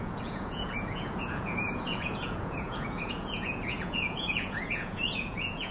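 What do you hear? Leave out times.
Caged budgies and cockatiels calling.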